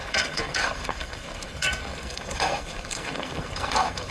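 A metal spoon stirring a simmering pot of curry goat over a wood fire. It scrapes and clicks against the pot, with a few short ringing clinks, over a low sizzling simmer.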